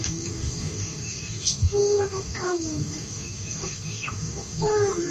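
A few faint snips of hand pruning scissors cutting rose leaves, over a steady high insect drone. A few faint, short low calls sound in the background.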